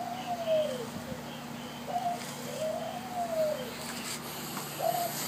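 A dove cooing: a short rising note then a long arched coo, a phrase repeated three times about every three seconds.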